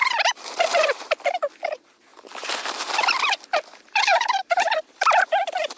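Hands scattering dry straw chaff and loose soil over a buried leg-hold trap: a dry rustling between sounds. Through it come repeated short, high-pitched animal calls that bend up and down in pitch; these calls are the loudest thing heard.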